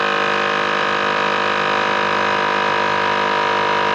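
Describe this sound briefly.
Portable electric tyre inflator's compressor running with a steady, even hum, pumping air into a car tyre that read zero pressure.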